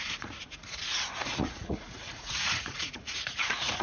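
Sheets of a paper-craft pad rustling and sliding against each other as hands turn to the next page, in several soft swishes with a few light knocks of paper on the tabletop.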